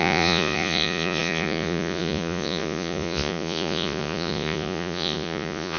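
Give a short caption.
Insect buzzing, a low steady drone that slowly fades.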